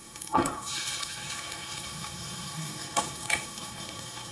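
Egg-white and shrimp filling sizzling faintly as it goes into hot butter in a frying pan. A ringing metal clink sounds about half a second in, and two sharp taps come about three seconds in.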